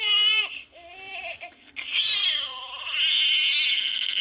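Recorded infant crying played by a reborn baby doll's built-in sound unit: a few short, high wails, then a longer wavering wail from about halfway through.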